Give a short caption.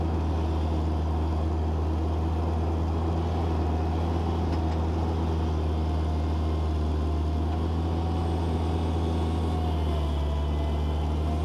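Mobility Dipper 4x4 loader's engine running loud and steady under way.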